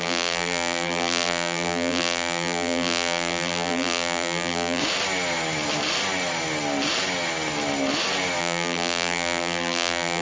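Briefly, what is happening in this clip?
Yamaha TD2 250cc two-stroke twin racing engine being warmed up: the throttle is blipped over and over.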